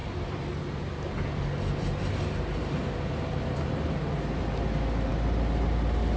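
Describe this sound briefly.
Inside a 1997 Mercedes-Benz O405 GN2 articulated bus.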